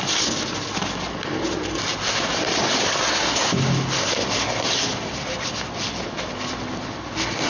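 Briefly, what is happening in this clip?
A plastic trim tool scraping and clicking against a leather gear gaiter and its plastic frame as the leather edge is tucked in, with handling rustle of the leather. The short scrapes and clicks come irregularly.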